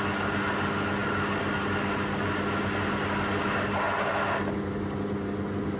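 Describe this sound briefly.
Small metal lathe running with a steady motor hum while a carbide insert turns a steel shaft supported on a cup dead centre in the tailstock.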